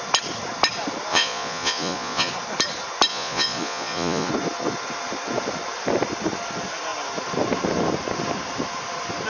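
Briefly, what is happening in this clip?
Rice stalks being cut by hand with a sickle at the field edge: irregular crisp cutting and rustling of dry straw.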